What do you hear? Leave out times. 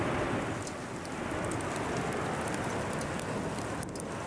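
Blocky 'a'ā lava flow advancing: a continuous dense crackling, rushing noise, with many sharp clinks and cracks as glowing blocks tumble and break.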